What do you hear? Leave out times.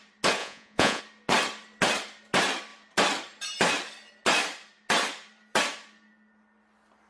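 Hammer blows on a 3/8-inch stainless steel rod clamped in a bench vise, bending it over.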